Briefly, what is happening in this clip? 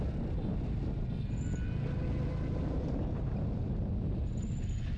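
Yamaha sport motorcycle's engine running as it rides slowly through busy street traffic, with a steady low rumble and road noise.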